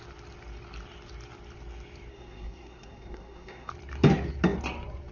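Sausage stew with freshly added water simmering faintly in an aluminium pot. About four seconds in, a few sharp knocks and clinks of a utensil against the pot, and another near the end.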